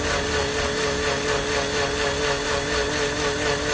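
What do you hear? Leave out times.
Electric blender motor running steadily with water in the jar: a long test run of the rebuilt blade assembly fitted with a new bearing, checking it for leaks.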